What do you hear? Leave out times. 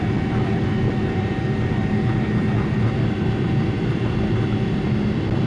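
Airliner's jet engines spooling up to takeoff thrust, heard inside the cabin.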